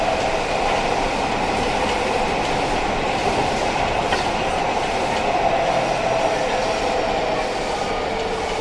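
Odakyu 1000 series electric train (unrenewed, Mitsubishi GTO-VVVF control) running, heard from inside the car: steady wheel-on-rail rolling noise with some clickety-clack, and a few faint steady tones from the traction drive.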